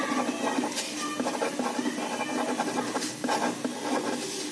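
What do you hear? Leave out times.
A pen writing on a sheet of paper: short, irregular scratching strokes of handwritten letters.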